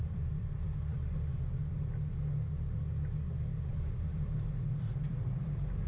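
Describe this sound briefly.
Sport-fishing boat's inboard engines running steadily at trolling speed: a loud, even, deep drone.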